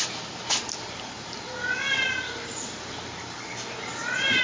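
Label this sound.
kitten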